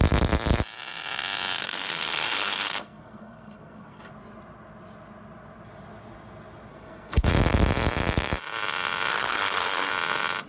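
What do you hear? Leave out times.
Wire-feed MIG welder arc welding steel leaf spring perches onto an axle tube.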